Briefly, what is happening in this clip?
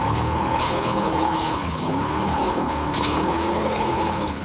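Formula Offroad hill-climb car's engine, heard from inside the open cockpit.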